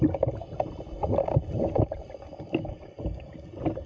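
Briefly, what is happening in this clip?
Muffled underwater water noise beside a capsized kayak: sloshing and bubbling with many small knocks.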